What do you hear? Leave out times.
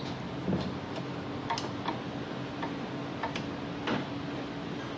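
Irregular light clicks and ticks of a flathead screwdriver prying a plastic retaining cap out of the radiator and AC condenser mounting.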